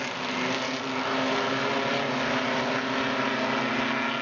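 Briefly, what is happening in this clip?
Several Freightliner race trucks running hard on a circuit, their engine notes overlapping and rising and falling in pitch as they pass and pull away.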